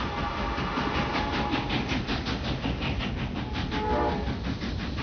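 A steam train running past at speed, with a rapid, even beat of about six a second over a heavy rumble. A short whistle sounds about three and a half seconds in.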